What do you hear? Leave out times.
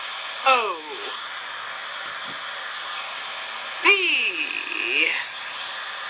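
Ghostly voice sounds from the spirit-board game playing through a phone's speaker.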